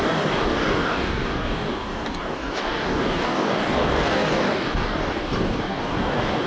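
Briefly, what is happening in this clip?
Black Sea surf: waves breaking and washing in.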